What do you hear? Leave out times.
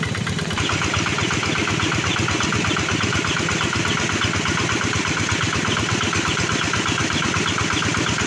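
Kubota hand tractor's single-cylinder diesel engine running steadily under load while plowing a rice paddy, with a rapid even knock.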